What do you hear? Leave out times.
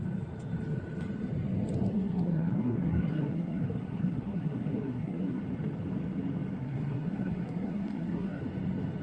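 Cabin noise of a Boeing 737-800 with its CFM56 jet engines running: a steady low hum over a broad rushing drone.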